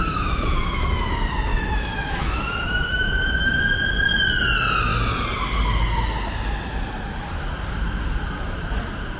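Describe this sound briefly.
Emergency vehicle siren sounding a slow wail: the pitch climbs.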